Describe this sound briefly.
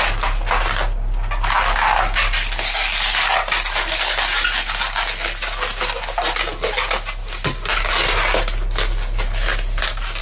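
Long latex modelling balloons being twisted, bent and handled, rubbing and squeaking against each other and the hands in a dense, irregular run, with a few short pauses.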